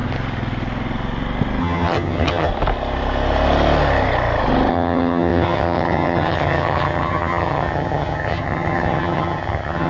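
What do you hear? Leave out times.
Dirt bike engine running, its revs rising and falling again and again as it is ridden through mud.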